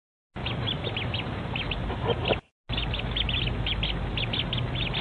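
Newly hatched ducklings peeping: short, high-pitched peeps, several a second, over a faint low hum. The sound drops out briefly at the start and again a little before the halfway mark.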